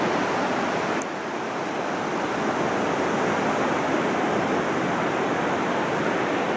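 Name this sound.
surf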